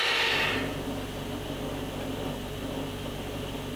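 A man's breathy exhale that fades out within the first second, then quiet room tone with a faint low hum.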